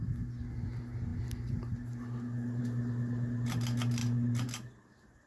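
1994 Encon 36-inch ceiling fan motor humming steadily. About three and a half seconds in comes a quick run of sharp clicks, then the hum cuts off suddenly: the motor has been switched off and the blades are left coasting.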